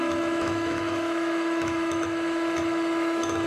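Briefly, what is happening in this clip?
Handheld electric mixer running at a steady whine, its beaters whipping instant coffee, sugar and water into dalgona froth in a small bowl, with an uneven low rumble underneath.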